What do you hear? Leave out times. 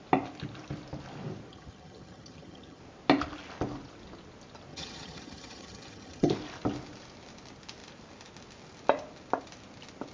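Wooden spoon stirring and scooping pasta in a frying pan and serving it onto a ceramic plate: irregular knocks and scrapes of the spoon against the pan and plate, a dozen or more scattered through.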